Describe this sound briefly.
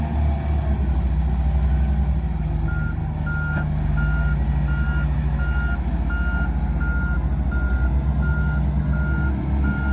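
Wheel loader's diesel engine running steadily under work.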